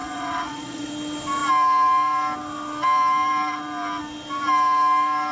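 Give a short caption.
5-axis CNC router spindle milling a metal block with an end mill.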